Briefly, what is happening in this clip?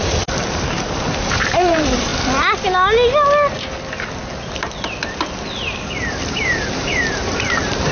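Steady sizzle of food cooking on a tabletop propane griddle, with a few light clicks of utensils.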